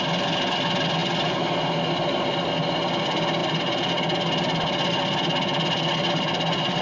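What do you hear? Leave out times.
Model locomotive's LokSound 5 sound decoder playing a diesel engine idling steadily through the model's small speakers.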